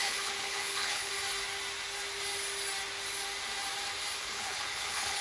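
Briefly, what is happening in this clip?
Handheld electric carving tool running with a steady whine, its bit grinding into a carved wooden relief panel.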